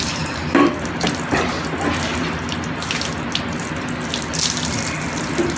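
Garden hose running, water spraying and splashing on a wet dog's coat as the soap is rinsed out. There are a few sharper splashes, and one sudden sharp sound about half a second in.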